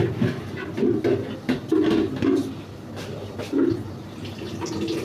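Kitchen clatter: pots and utensils knocking and clinking in a string of separate short strikes, with a wooden spoon working in a large steel cooking pot.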